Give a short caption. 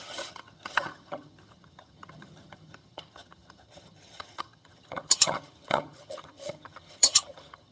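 Clicks and knocks as the spray-gun fittings and paint bottle are handled.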